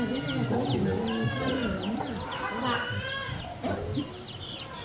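Chickens clucking faintly in a run of short low calls, with many quick high peeping chirps over them.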